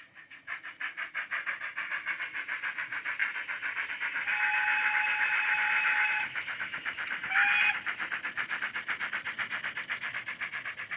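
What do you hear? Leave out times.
DCC sound decoder in a Hornby GWR 52XX 2-8-0 tank engine model, playing through a small speaker: the steam exhaust chuffs in an even beat that grows louder and quicker as the engine gets under way.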